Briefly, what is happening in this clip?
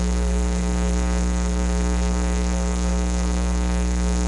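Steady electrical mains hum with a long row of buzzing overtones over a faint hiss.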